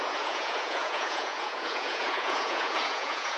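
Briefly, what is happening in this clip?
Factory din in a car-body assembly shop: a steady, loud clatter of machinery and metalworking, thick with small metallic clicks and knocks.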